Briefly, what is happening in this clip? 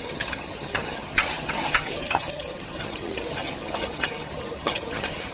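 Mukene (silver fish) frying and sizzling in hot oil in a pan, stirred with a utensil that clicks and scrapes against the pan every so often.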